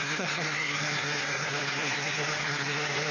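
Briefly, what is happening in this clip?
Home-built quadcopter hovering: four Multistar 4108 480Kv brushless motors spinning 13-inch carbon-fibre props in a steady, loud hum whose pitch wavers quickly as the motors keep correcting a shaky hover.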